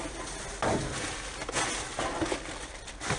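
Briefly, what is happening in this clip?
Plastic rubbish bags rustling and crinkling as trash in a dumpster is rummaged through by hand, with scattered sharp knocks and clinks of shifted items.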